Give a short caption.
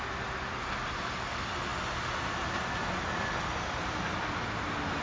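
A diesel locomotive running light past on the rails: a steady low engine drone under wheel and rail noise.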